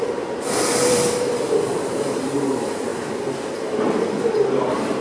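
Several 36×10W LED moving-head wash lights moving together: their pan and tilt motors give a whine that wanders in pitch over a steady whirring noise. Brief hissy surges come about a second in and again near the end.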